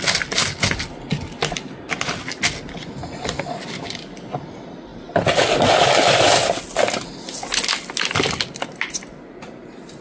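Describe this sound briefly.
Hands pressing moss and potting media in around orchid roots in a thin clear plastic pot. The plastic and the packing material rustle and crinkle on and off.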